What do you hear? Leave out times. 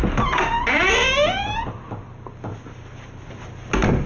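A woman's wordless, disgusted groan.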